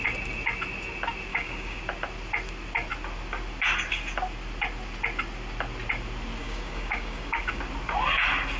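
A run of sharp, unevenly spaced clicks, about two a second, with two louder swishing sounds, one about three and a half seconds in and one near the end.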